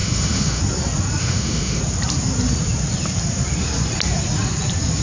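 Steady high-pitched drone of insects over a low rumble, with one sharp click about three and a half seconds in.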